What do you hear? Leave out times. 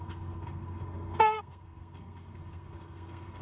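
Victorian Railways DERM 63RM diesel-electric rail motor approaching with a steady engine drone that slowly grows louder.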